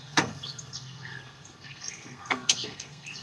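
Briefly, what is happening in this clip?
Small birds chirping, with scattered sharp clicks and knocks throughout.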